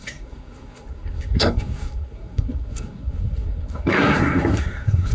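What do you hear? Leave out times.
Sawn wooden boards being handled and set down on a sawmill bed: a series of separate knocks and clatters.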